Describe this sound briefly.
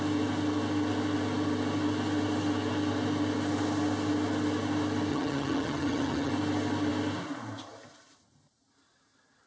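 A few clicks.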